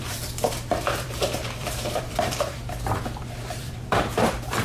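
Scattered light clicks and taps of small objects being handled on a workbench, the loudest cluster a little after four seconds in, over a steady low hum.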